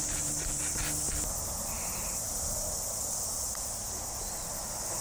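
Steady high-pitched chirring of insects on a golf course, with one faint sharp click about three seconds in as a putter strikes the golf ball.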